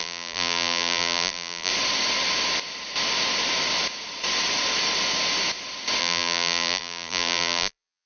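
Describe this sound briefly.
Television static hiss.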